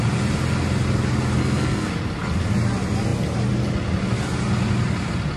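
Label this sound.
tow truck engine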